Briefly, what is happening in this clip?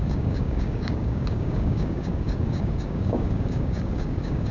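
Toothbrush bristles scrubbing dust off an Asus K53 laptop's cooling fan and heatsink.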